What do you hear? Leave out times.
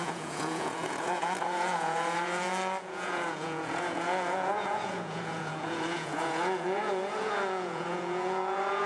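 Simca 1000 Rallye's rear-mounted four-cylinder engine driven hard, its revs rising and falling again and again as the driver accelerates, lifts and shifts through the tight turns of a slalom course.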